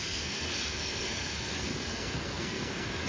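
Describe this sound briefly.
Loaded freight wagons rolling steadily past: wheels on rail joints and a continuous rolling rumble of a long train. At times there is a faint squeal of wheels on the curve.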